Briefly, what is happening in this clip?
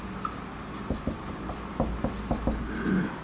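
Marker pen writing on a whiteboard.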